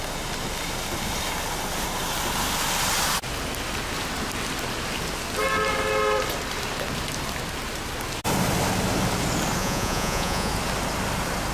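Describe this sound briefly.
Heavy rain and splashing floodwater as vehicles drive slowly through flooded streets, the noise changing abruptly several times.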